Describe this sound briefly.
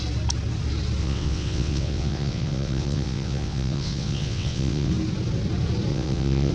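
Continuous low rumbling background noise.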